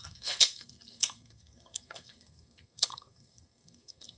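Close-up wet mouth sounds of a person eating seafood with her fingers: several sharp lip smacks and sucking clicks spaced out over a few seconds, with quiet chewing between.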